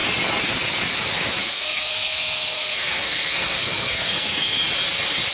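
Angle grinder with an abrasive cut-off disc cutting into a galvanized steel cable tray, a steady loud high grinding whine with a hiss, as V-notches are cut for a 90-degree bend. The sound thins, with less low rumble, about one and a half seconds in.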